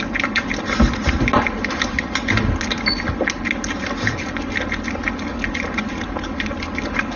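Small dog lapping a thick green drink from a glass with its tongue: a faint, quick run of wet clicks.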